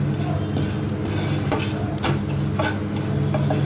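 A spatula stirring whole spice seeds (cumin, fennel, ajwain and fenugreek) around a dry nonstick frying pan, with scattered light scrapes and clicks against the pan as the seeds are dry-roasted.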